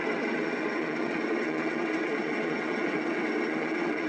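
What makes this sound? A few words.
train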